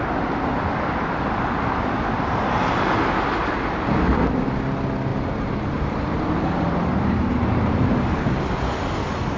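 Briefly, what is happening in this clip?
Busy city street traffic: engines and tyres of passing cars and buses.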